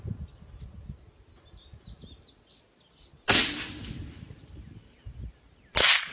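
A single shot from a suppressed .224 Valkyrie rifle about three and a half seconds in, a sharp report that dies away over about half a second. About two and a half seconds later comes a second, quieter sharp report.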